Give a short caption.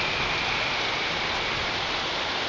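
Steady rain falling.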